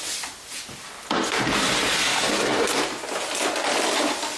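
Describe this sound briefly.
Plastic storage containers being handled in a bathroom vanity cabinet: a small plastic drawer unit is knocked into place and a plastic basket of toiletries is pulled out across the shelf.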